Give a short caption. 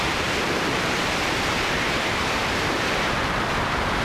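Steady, loud wind rush over the onboard camera of an S800 Sky Shadow FPV flying wing in fast flight.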